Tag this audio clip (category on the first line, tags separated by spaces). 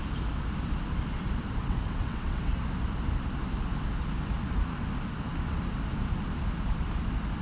Soundscapes > Nature
phenological-recording meadow alice-holt-forest natural-soundscape nature soundscape raspberry-pi field-recording